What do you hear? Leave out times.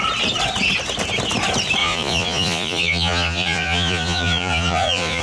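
A brood of young chicks peeping constantly: many short, high peeps overlapping one another.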